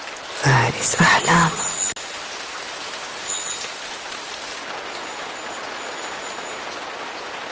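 Steady rain falling, an even hiss throughout.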